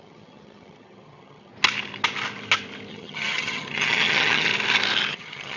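Skateboard clacking down onto a concrete road a few times, then its wheels rolling with a loud hiss on the pavement for about two seconds before cutting off.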